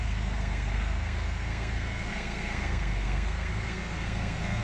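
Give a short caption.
Toyota Hilux's 3.0 turbo-diesel engine running steadily at idle as the truck creeps slowly forward in low gear.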